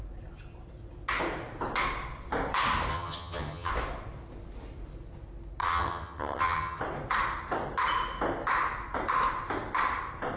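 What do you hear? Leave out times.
Table tennis rallies: the ball clicking off the bats and bouncing on the table in a quick, even back-and-forth rhythm. The clicks come in three runs with pauses between them.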